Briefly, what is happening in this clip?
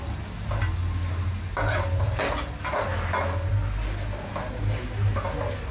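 Metal utensil scraping and clanking against metal cookware.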